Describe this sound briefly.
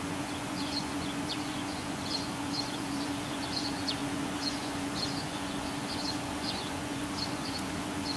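Steady low hum from an ÖBB Cityjet electric multiple unit standing at the platform, with small birds chirping over it in quick, irregular short notes.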